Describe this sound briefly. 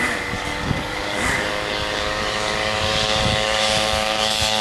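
Engine and propeller of a radio-controlled ESM T-28 model warplane in flight. The engine note climbs as the plane approaches.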